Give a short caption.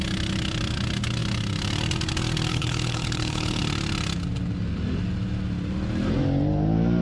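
Lifted four-wheeler engines running in deep mud.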